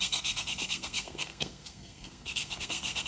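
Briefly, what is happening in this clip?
A 3M microfine sanding sponge rubbed in quick, short back-and-forth strokes over putty on a plastic model aircraft, making a soft rhythmic scratching hiss. This is gentle fine-grit sanding along the structure lines to bring the putty flush with the plastic.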